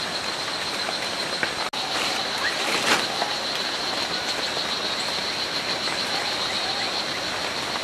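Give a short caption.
Strawberry poison dart frog calling.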